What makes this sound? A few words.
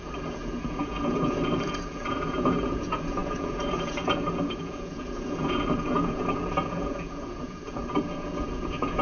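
mechanical hum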